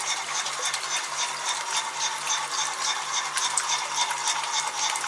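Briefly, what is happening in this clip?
Garden-railway train with a steam locomotive running along the track: a steady rushing noise with fast, regular ticking, growing slowly louder as the train approaches.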